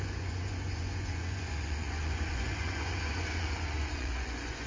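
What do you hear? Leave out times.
Dump truck diesel engines running and idling, a steady low rumble with the engine pitch rising now and then.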